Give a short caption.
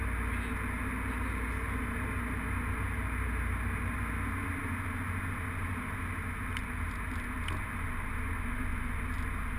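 Single-engine light airplane's engine and propeller running steadily, heard inside the cockpit on approach to the runway.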